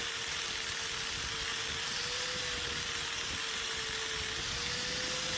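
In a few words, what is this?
angle grinder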